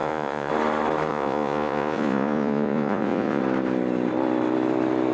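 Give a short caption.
Pit bike's small engine heard onboard while racing, its pitch climbing under throttle and dropping back again and again as the rider accelerates, shifts and slows for corners.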